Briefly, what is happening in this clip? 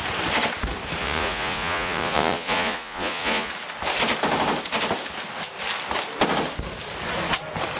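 Machine-gun fire: bursts of rapid shots following one another, overlapping.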